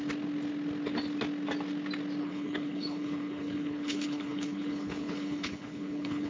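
Scattered small clicks and taps of hand work on a wall-mounted electrical flush box as it is turned 90 degrees. A steady low hum runs underneath.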